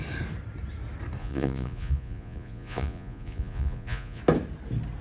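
About five light, separate knocks and taps on a wooden tabletop, as a plastic feeding bottle and a baby monkey's hands are moved about on it; the firmest knocks come at the start and near the end.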